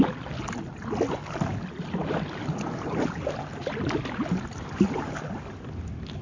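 Gentle water sounds around a slowly moving kayak: irregular small splashes and drips.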